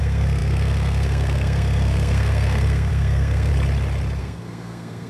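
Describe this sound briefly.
Cessna light aircraft's single piston engine running steadily, heard from inside the cabin as a deep, even hum.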